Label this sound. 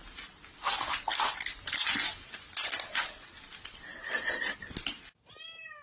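cat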